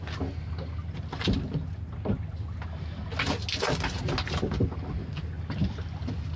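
Scattered knocks and scuffs as a large conger eel is gaffed and handled on a boat's deck, with a louder clattering burst about four seconds in, over a steady low hum.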